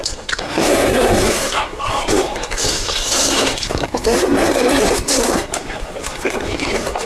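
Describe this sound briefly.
Close-miked eating sounds: noodles slurped and food bitten and chewed, with many small wet clicks and lip smacks throughout.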